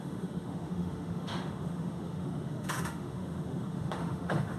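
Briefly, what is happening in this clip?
Steady low hum of room noise, with a few faint clicks and knocks as the phone is handled and turned.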